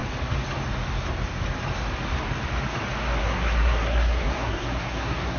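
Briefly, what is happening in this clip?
Epson L1300 inkjet printer running as it prints, its print head carriage sliding back and forth. The sound grows louder.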